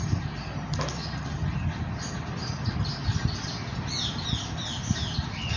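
Alexandrine parakeet giving a quick run of about six faint, short, high chirps, each falling in pitch, starting about four seconds in, over faint low rustling.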